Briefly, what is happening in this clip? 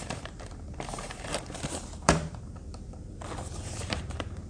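Cardboard box and clear plastic blister packaging being handled and opened.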